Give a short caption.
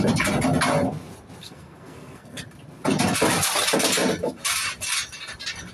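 Scrap metal clattering and clanking in several noisy bursts, with quieter gaps between them.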